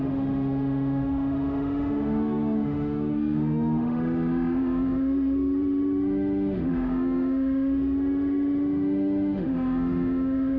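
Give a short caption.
A Yamaha FZ-09 inline-three engine in a race car, heard from inside the cockpit under hard acceleration.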